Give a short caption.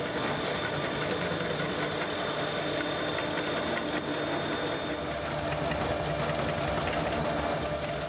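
Palmer Solia vegetable cutting machine running: a steady electric-motor hum under the fast, dense clatter of its spinning blade disc slicing whole cucumbers into rounds.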